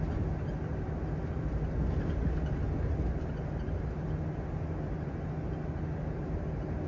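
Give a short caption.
ECW coach-bodied Leyland Olympian double-decker bus running steadily at motorway speed, heard from on board: a loud, even engine drone with road noise.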